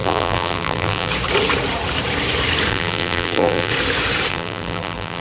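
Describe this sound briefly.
A few sharp metal clanks of pots and bowls.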